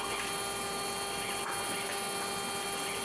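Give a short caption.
Steady electrical hum of running laboratory equipment.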